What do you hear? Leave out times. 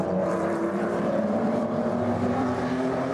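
A pack of V6 modified saloon race cars lapping a short oval, several engines running at once. Their overlapping notes rise and fall slowly as the cars go round.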